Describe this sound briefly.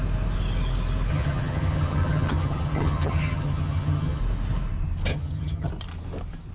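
Car driving: a steady low engine and road rumble.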